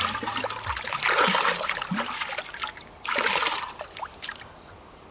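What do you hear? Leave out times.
River water sloshing and splashing as a clay pot is dipped into the shallows and emptied back out, in several separate pours.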